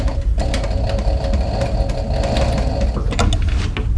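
Industrial flatbed sewing machine running faintly as it stitches, with a steady mechanical hum. A few sharp clicks come about three and a half seconds in.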